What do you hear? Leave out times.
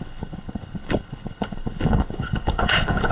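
Small metal clicks and knocks of a brass wick lighter being capped and set down on a wooden workbench, in two busy spells.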